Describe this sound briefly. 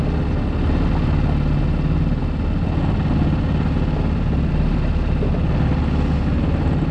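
Outboard motor pushing a small fishing boat along at a steady speed: an even low drone with a rush of water and wind over it.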